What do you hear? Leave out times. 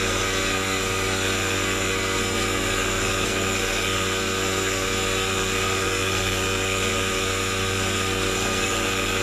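Paramotor engine and propeller running steadily at high power during a climb just after takeoff.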